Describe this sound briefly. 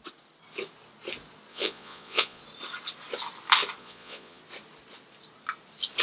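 A person chewing a mouthful of crunchy cereal from a bowl, in a run of irregular short crunches and clicks with the spoon working in the bowl.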